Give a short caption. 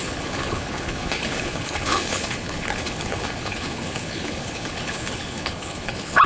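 Steady monsoon rain falling on forest foliage, an even hiss.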